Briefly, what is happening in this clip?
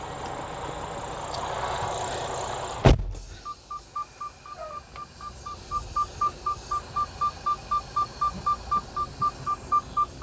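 Semi-truck running with the cab door open.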